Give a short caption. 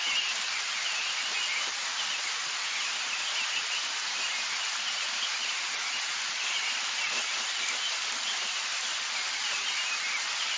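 Steady rain falling on a wet surface: an even hiss with scattered light drop ticks.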